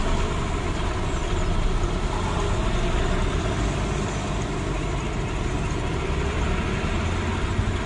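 Vehicle engines idling, a steady low rumble.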